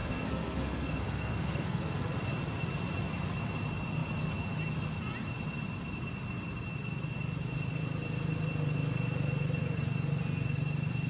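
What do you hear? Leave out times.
Continuous outdoor background noise with a steady high-pitched whine in two constant tones, one an octave above the other.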